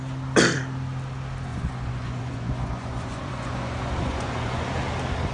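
A man coughs once, briefly, about half a second in. A steady low hum and light wind noise on the microphone run underneath.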